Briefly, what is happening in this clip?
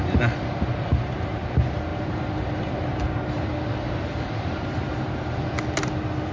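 Steady mechanical hum with a faint constant tone underneath.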